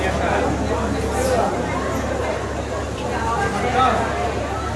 Spartis, Kalamata, Grèce - Sound travelling inside the market